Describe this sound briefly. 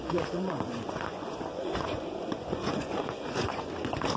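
Footsteps through forest undergrowth, dry sticks and deadfall twigs cracking and snapping underfoot at irregular intervals, with voices talking faintly.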